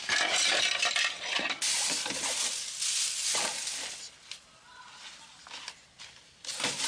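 Metal tongs and scissors clattering against a wooden plate as the dinner things are set down for washing up, then a plastic rubbish bag rustling as it is pushed into a pop-up bin. A short clatter comes again near the end.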